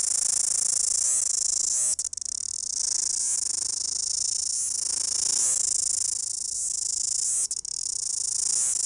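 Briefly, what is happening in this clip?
Chorus cicada (Amphipsalta zelandica) singing: a loud, continuous high buzz with a regular pulsing running through it, broken by a few brief dips.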